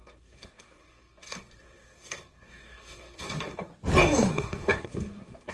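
A person jumps down onto a mattress with a heavy thud about three and a half seconds in, together with a falling shout. Light knocks and rustles come before it.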